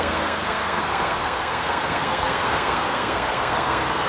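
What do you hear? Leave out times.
Steady outdoor background noise from distant road traffic.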